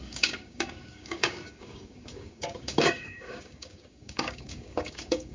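Metal dish knocking and clinking against the rim of a metal cooking pot as chunks of raw meat are tipped into the water inside, in a string of separate knocks. The loudest, with a short ring, comes about halfway through.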